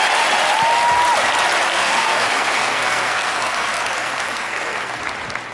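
An audience applauding, with a voice or two calling out near the start. The applause dies away gradually.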